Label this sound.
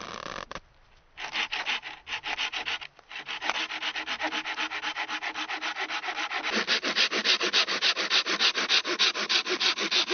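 scraping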